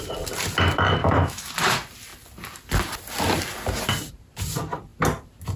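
Irregular knocks and clatter of metal tool parts being handled and set down on a wooden workbench, with some rubbing and rustling in between.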